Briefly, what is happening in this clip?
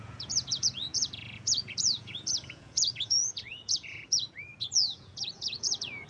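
A caged sanger (streaky seedeater) singing: long, fast runs of high, varied chirps and sweeping notes, in several phrases broken by short pauses.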